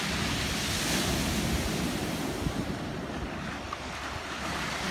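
Ocean surf breaking and washing up a cobblestone beach, a steady rush that swells about a second in, eases a little past the middle and builds again near the end.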